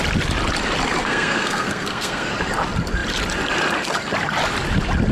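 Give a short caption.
Wind buffeting the microphone over choppy sea, with water lapping around a small outrigger boat.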